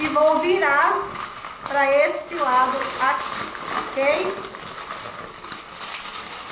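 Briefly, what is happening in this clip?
A voice talking in short phrases with pauses between them.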